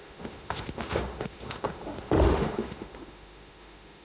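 Scuffling steps on a foam mat, then a heavy thud a little over two seconds in as a man is thrown down onto the mat in a kung fu takedown.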